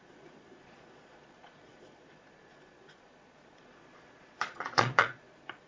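Near-quiet room tone, then about four and a half seconds in a short cluster of light clicks and knocks, with one dull tap among them, from small parts of the opened tablet being handled; one faint click follows.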